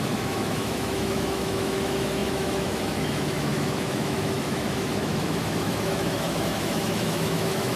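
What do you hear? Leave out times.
Comforter quilting production line running: a loud, steady, even machinery noise of the fibre-web section and the high-speed multi-needle quilting machine, with a faint steady hum under it.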